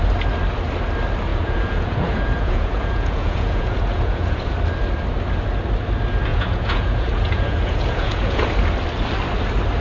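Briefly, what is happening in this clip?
Steady outdoor wind-and-water noise with a low rumble, as a ferry approaches across open water. A faint high tone pulses evenly on and off through it.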